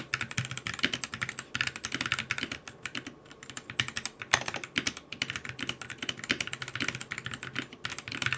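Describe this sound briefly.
Continuous typing on a Drop Carina 60% mechanical keyboard fitted with Gateron Cap Milky Yellow linear switches: a dense run of keystroke clacks.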